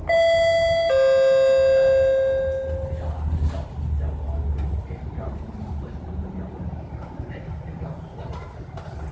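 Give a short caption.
Bus stop-request bell.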